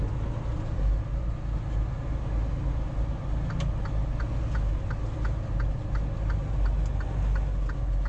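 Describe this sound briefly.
Semi truck's engine and road noise heard inside the cab while driving, a steady low rumble.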